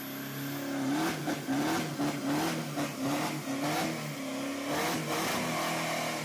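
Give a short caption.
A drag-racing pickup truck's engine idles steadily.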